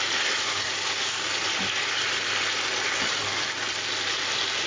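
Sliced pointed gourd (parwal) and potato frying in oily spiced masala in a non-stick pan, a steady sizzle, while a silicone spatula stirs through them.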